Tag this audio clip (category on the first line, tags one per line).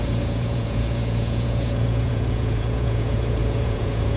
Sound effects > Other mechanisms, engines, machines
air
car
fill
loop
Phone-recording
tire
up